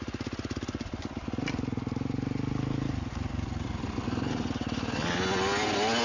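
125cc two-stroke motocross bike running at low revs with a steady rapid firing beat, then revving up with a rising pitch near the end, loudest there.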